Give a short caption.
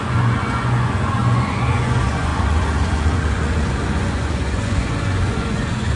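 City street traffic: a steady low engine rumble from buses and other vehicles passing close by.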